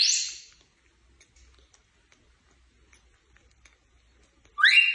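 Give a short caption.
Baby macaque squealing while feeding from a milk bottle.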